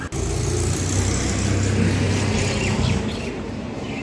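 A motor vehicle passing by: a low, steady engine drone that swells through the middle and then fades.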